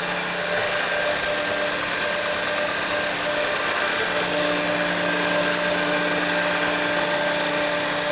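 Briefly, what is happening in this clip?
Metal lathe running while the cutting tool turns a taper on a metal hammer handle, throwing off curled chips: a loud, steady machining noise with whining tones.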